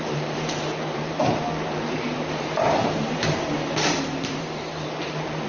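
A basketball being shot at a small wall-mounted hoop, knocking against the hoop and bouncing on the floor. There are a few sharp knocks, the loudest about two and a half seconds in, followed by smaller bounces. A steady low hum runs underneath.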